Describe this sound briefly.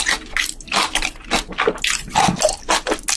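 Close-miked chewing of spicy braised seafood with rice: a continuous run of quick, wet mouth clicks and smacks.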